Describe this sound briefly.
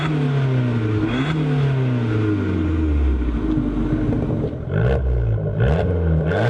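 Abarth 500's 1.4 T-Jet turbo four-cylinder revved repeatedly while standing still.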